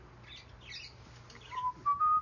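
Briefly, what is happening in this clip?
Cockatiels whistling and chirping.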